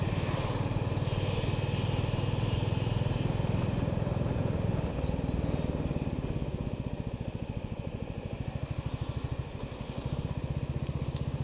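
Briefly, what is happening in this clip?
Motorcycle engine running under way at road speed, heard from the rider's position.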